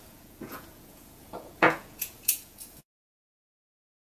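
A few light clicks and knocks of small craft supplies (a glue stick, cardboard and a pen) being put down and picked up on a wooden table. The sound cuts off to silence about three seconds in.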